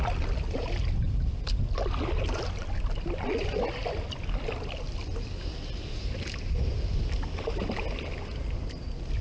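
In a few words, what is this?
kayak paddle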